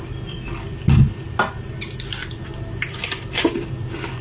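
Small glass bowl set down on a table with one sharp knock about a second in, followed by a few softer clicks and knocks.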